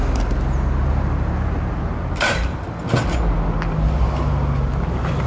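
A car engine idling steadily, with two short, sharp noises about halfway through.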